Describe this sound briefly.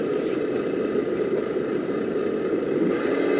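Scratch-built RC rollback tow truck standing with a steady low running hum.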